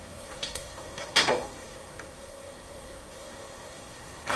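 A handful of sharp metal clicks and knocks from hand tools worked against the steel of a forklift tilt cylinder mount, the loudest about one and a half seconds in and another near the end.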